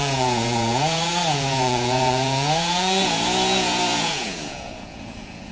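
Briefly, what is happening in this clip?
Petrol two-stroke chainsaw running at high revs as it cuts into a dead tree trunk. Its pitch dips and recovers over and over as the chain loads up in the wood.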